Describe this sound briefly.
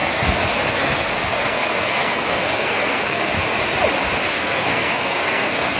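Small rocky jungle stream rushing and splashing steadily over stones in little cascades, with a couple of faint knocks.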